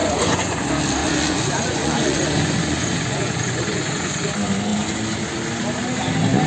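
A motorcycle engine running as a dirt bike rides along a muddy trail, its pitch rising and falling, over a steady noisy background. Indistinct voices are mixed in.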